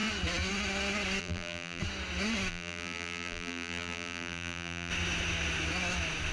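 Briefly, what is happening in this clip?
Motocross bike engine under race throttle, its pitch rising and dipping repeatedly as the rider works the throttle.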